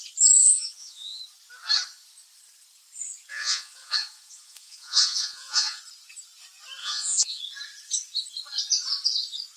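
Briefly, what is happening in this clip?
Small birds chirping.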